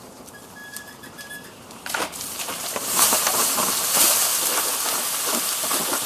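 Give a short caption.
Burning CRT television crackling.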